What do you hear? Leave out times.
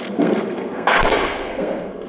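Pitched baseballs smacking into catchers' mitts in a busy bullpen.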